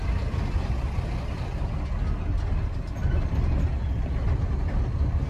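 Truck engine running, a steady low rumble with no change in pace.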